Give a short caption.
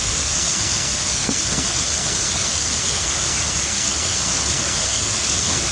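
Steady high hiss of outdoor background noise.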